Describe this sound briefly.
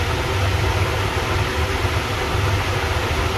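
Finolex wall fan running steadily: an even rush of air from the blades over a low, constant motor hum, with no change in speed.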